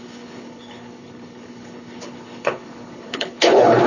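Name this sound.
drill press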